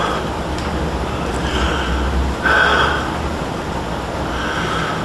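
A man breathing slowly and deeply in and out through his mouth, two full breaths, each a soft rush of air with the out-breaths the louder, taken for a stethoscope check of his lungs.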